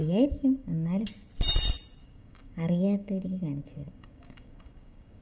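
A steel spoon clinks once, sharply, about one and a half seconds in, with a short high metallic ring, as it is handled over a steel tumbler while an egg is being cracked.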